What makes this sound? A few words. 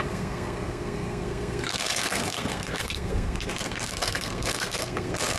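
plastic bag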